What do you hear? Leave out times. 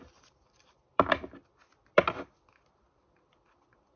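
Tarot deck being shuffled by hand.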